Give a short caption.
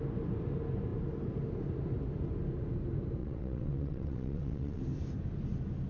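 Car driving at steady speed on a highway: a continuous low rumble of road and engine noise.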